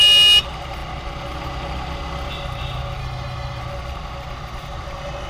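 A short, loud horn blast lasting about half a second, a moment after the start, over a motorcycle engine running steadily with road and wind noise.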